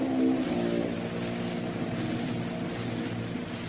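Closing notes of the instrumental accompaniment on a 1912 His Master's Voice 78 rpm acoustic recording, after the singer's last note, dying away under steady surface hiss and crackle.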